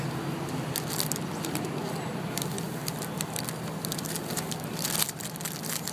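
Paper snack bag crinkling and rustling in irregular crackly bursts as an eastern gray squirrel roots inside it for nuts, the loudest crinkles near the end.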